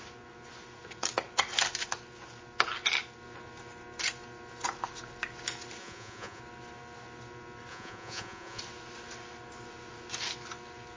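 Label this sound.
aluminium foil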